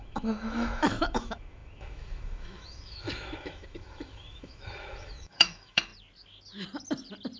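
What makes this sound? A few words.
clinks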